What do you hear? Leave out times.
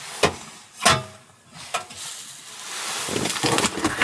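Handling sounds as a compact white tabletop stove is unboxed and set up on a wooden table: scattered clicks and knocks of plastic and metal parts.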